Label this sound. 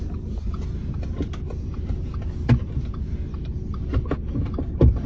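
sunroof motor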